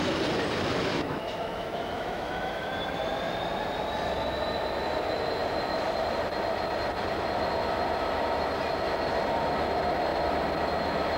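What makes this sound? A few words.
diesel locomotive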